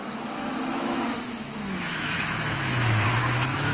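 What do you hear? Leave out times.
Historic rally car engines driven hard on gravel, passing one after another: the engine note climbs through each gear and drops sharply at every change, swelling as the cars come closer.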